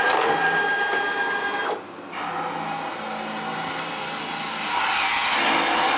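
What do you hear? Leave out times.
Small CNC router (MDL-A3-BS) driving its ballscrew axes.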